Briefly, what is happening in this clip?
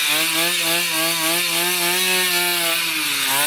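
Small two-stroke moped engine running at high revs as the bike pulls away.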